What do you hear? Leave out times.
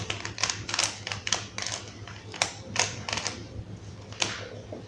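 Plastic 3x3 Rubik's cube being turned rapidly by hand.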